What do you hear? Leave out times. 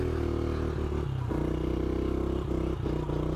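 Honda CRF70F pit bike's small four-stroke single engine running under throttle while being ridden.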